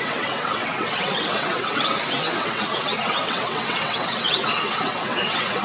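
Forest ambience: several birds chirping in short quick notes, with a high thin tone that comes and goes, loudest about three seconds in, over a steady hiss.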